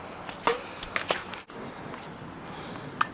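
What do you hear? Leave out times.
Tennis balls being struck by rackets and bouncing on a hard court.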